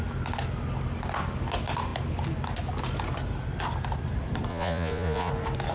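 A horse's hooves knocking on cobblestones in irregular sharp clicks, a few a second, over a steady low background rumble.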